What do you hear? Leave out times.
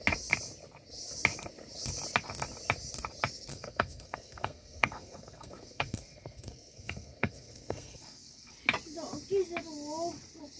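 A small hand stone knocking and crushing seeds on a flat stone grinding slab (Nepali silauto and lohoro): a fast, irregular run of sharp stone-on-stone taps. Crickets chirp steadily high behind it.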